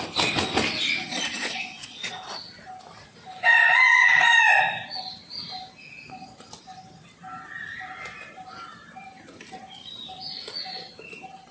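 Aseel rooster beating its wings hard for about two seconds, then a short, loud crow about three and a half seconds in.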